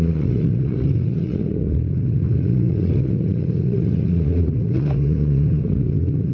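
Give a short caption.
Demolition derby car's engine, heard from right over its open engine bay, revving up and dropping back again and again as the car is driven hard around the arena.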